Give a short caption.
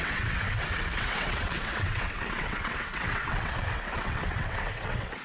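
Skis sliding and scraping over snow on a descent, with wind rumbling on the microphone.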